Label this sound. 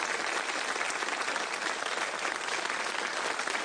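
audience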